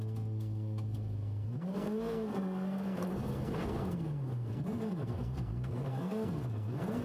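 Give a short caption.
Ford Fiesta R5+ rally car's 1.6-litre turbocharged four-cylinder engine, heard from inside the cabin at full stage pace.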